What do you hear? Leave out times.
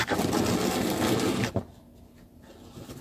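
Snow shovel scraping across snowy pavement.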